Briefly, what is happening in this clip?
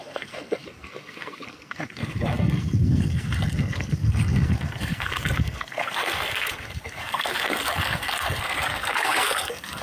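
Shallow muddy seawater splashing and sloshing as fish thrash at the surface, in irregular splashes.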